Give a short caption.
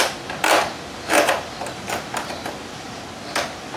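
Hand-cranked plastic winch on a Bruder toy crane truck clacking in irregular clicks as the hook is wound up.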